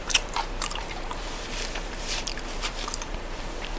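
Close-miked chewing of chocolate with many short, sharp mouth clicks, the loudest just after the start.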